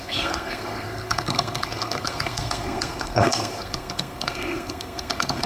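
Typing on a laptop keyboard: faint, irregular key clicks, with one heavier keystroke about three seconds in.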